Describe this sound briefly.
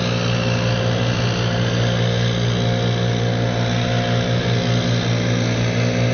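Small petrol engine of lawn equipment running at high speed.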